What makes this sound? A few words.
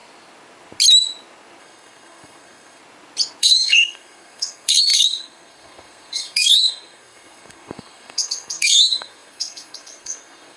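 lovebird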